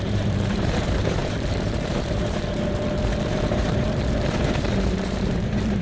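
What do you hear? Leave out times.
A truck engine running at low speed on a rough dirt road, heard from inside the cab. Its pitch rises and falls as the throttle changes. Scattered clicks and rattles come from the vehicle jolting over the bumps.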